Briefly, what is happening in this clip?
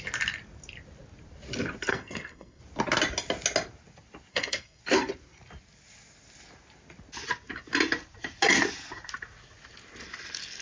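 Oranges being peeled by hand and squeezed in an aluminium hand-lever citrus press: scattered short clicks and clanks of metal, with juice dripping into a metal bowl.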